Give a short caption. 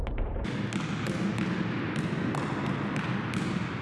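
Basketball dribbled low and fast on a gym floor.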